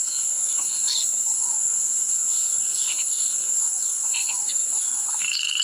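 Tropical jungle ambience: a steady high-pitched insect drone under scattered bird chirps and short whistles. Near the end comes a louder call, a rapid run of pulses lasting under a second.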